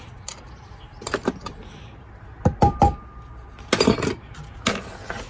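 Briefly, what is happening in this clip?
Irregular metallic clinks and knocks of small tools and parts being handled on a workbench while working on a plastic blower fan wheel.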